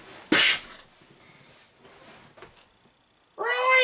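A man making a breathy mouth-noise burst in imitation of a punch about half a second in, then a short high-pitched vocal sound that rises and falls near the end.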